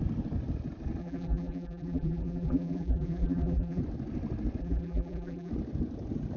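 Boat motor running steadily at trolling speed, a rough low rumble, with a short knock right at the start.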